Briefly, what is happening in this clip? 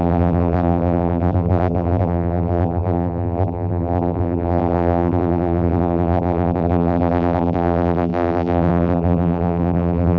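Kawasaki ZX-10R's inline-four engine running quietly at low revs.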